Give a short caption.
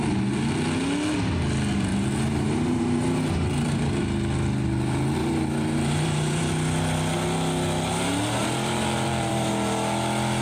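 Pickup truck's engine revving hard under load as it drags a pulling sled. Its pitch climbs, drops back and climbs again several times.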